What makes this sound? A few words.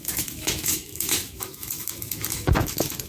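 fire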